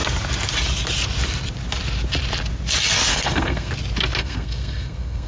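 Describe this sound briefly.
A few short, soft paper rustles and handling noises.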